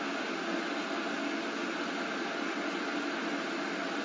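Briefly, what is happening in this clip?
Beko electric kettle at the boil: a steady, even hiss of boiling water, the kettle still switched on.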